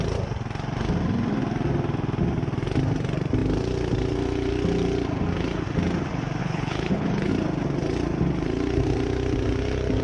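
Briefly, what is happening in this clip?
Mini bike's small single-cylinder engine running under throttle, its pitch rising and falling as the throttle changes, with scattered knocks from the bike going over the trail.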